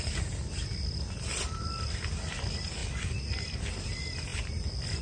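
Fabric and tarp rustling in short bursts as a fabric bundle of camping gear is rolled up by hand on a plastic ground tarp, with insects chirping steadily in the background.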